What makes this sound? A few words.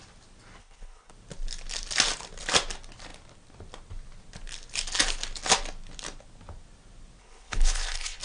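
card pack wrapper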